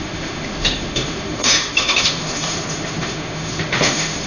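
Metal forks and spoons clinking and scraping against plates and bowls during a meal, in scattered short clinks, the loudest about one and a half seconds in.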